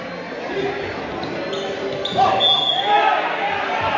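Futsal being played on a gymnasium's wooden court: the ball thuds on the floor, with brief high squeaks from shoes on the court, while players and spectators shout and chatter in the echoing hall.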